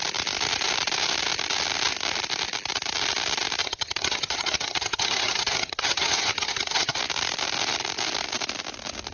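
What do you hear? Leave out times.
Red Lantern 'Magic in the Garden' firework fountain spraying sparks with a steady hiss.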